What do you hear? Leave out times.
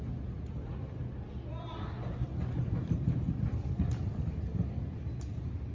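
Horse galloping hard on soft arena dirt: a fast, continuous run of hoofbeats over a steady low hum.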